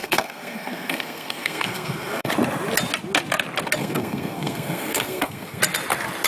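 Skateboard on concrete: a string of sharp clacks and knocks as the deck and wheels pop, strike and land on a concrete ledge and ground, spread through the whole stretch.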